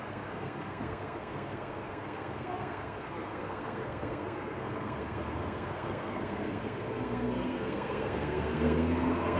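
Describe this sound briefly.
Express train hauled by a WAP-7 electric locomotive gathering speed out of the station, heard from an open coach doorway.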